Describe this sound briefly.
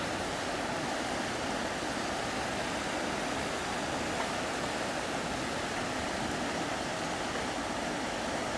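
Steady rushing of river water: an even, continuous noise that holds at one level without pauses.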